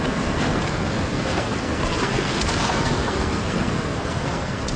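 Sea waves washing over and around rocks on the shore, a steady rushing noise.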